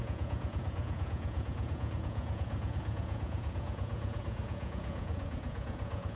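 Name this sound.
diesel engine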